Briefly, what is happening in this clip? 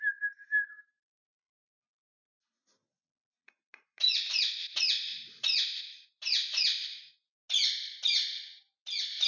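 Green ringneck parrot (rose-ringed parakeet) calling.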